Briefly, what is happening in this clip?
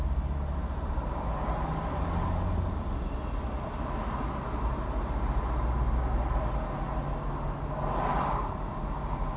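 Road and traffic noise from a car driving in traffic: a steady low rumble from the car itself, with other vehicles swishing past now and then.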